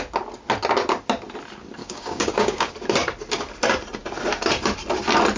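Flat steel coil spring, a small-engine recoil-starter spring, being fed by hand into a 3D-printed plastic spring barrel one coil at a time: irregular metallic clicks, scrapes and snaps as the coils slip and settle against each other and the barrel.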